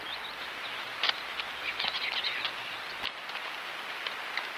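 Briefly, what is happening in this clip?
Steady faint hiss from a trail camera's microphone.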